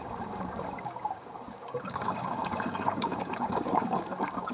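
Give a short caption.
Scuba diver's breathing through a regulator underwater.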